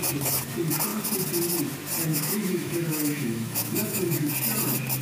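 Pencil writing on sketchbook paper: faint, irregular scratching strokes as words are lettered by hand.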